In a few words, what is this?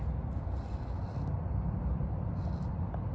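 background noise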